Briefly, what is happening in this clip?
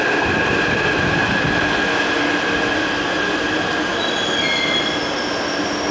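Taipei Metro C371 electric train braking into the platform: a steady high electric whine.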